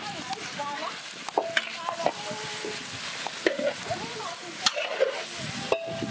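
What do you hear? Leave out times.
Chicken pieces with oil and ground spices being stirred in a large black iron karahi with a long metal spatula. The hot oil keeps up a steady sizzle, and the spatula scrapes and clanks against the pan several times.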